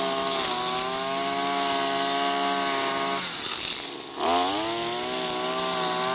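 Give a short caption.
Makita EM3400U two-stroke brushcutter running at high revs with a nylon line head cutting grass, the engine pitch sagging and recovering now and then as the line works through the grass.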